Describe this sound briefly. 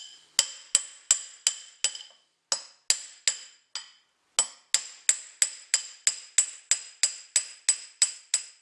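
Ball-peen hammer striking a steel drift, a cut-off piece of 19 mm Allen wrench, set in the eye of an axe head.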